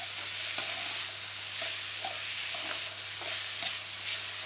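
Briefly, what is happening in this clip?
Onions and tomatoes sizzling as they sauté in oil in a hammered metal kadai.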